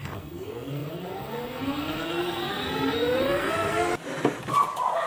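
Small cargo tricycle's engine pulling away, its pitch rising steadily as it speeds up. It cuts off about four seconds in, followed by a few light knocks.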